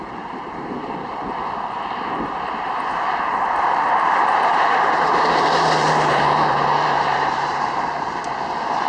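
Rushing vehicle noise that swells to a peak about halfway through, with a low engine hum under it, then eases and rises again near the end.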